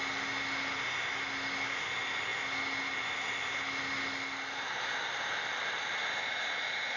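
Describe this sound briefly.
Heat gun on a low setting blowing steadily, an even airy rush with a constant hum and a high whine, as hot air is passed over freshly poured lip balm tops to smooth and glaze them.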